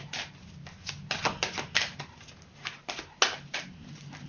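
A deck of oracle cards being shuffled in the hands: an irregular run of quick, sharp card snaps and slaps.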